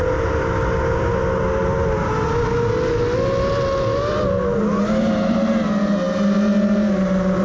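Drone's electric motors and propellers whining steadily in flight, heard through the drone's own onboard camera, the pitch wavering slightly as it manoeuvres; a lower hum joins about halfway through.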